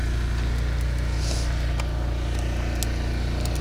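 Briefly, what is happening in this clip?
A steady low motor-like hum, with a few sharp pops from a small wood fire crackling in a steel fire ring.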